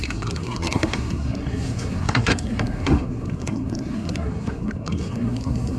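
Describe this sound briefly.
Water splashing beside a fishing kayak as a hooked bass thrashes at the surface and is scooped into a landing net, with scattered sharp knocks and clicks of tackle against the plastic hull.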